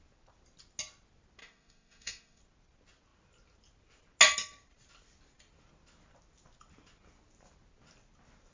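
Metal ladle clinking against a stainless-steel pot three times, each with a short metallic ring; the third clink, about four seconds in, is much the loudest.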